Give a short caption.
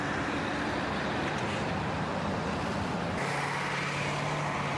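Steady city street traffic: cars and trucks driving past, a continuous wash of engine and tyre noise.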